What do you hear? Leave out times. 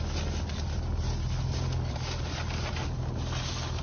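Steady low engine hum, with a few faint scrapes and rustles over it.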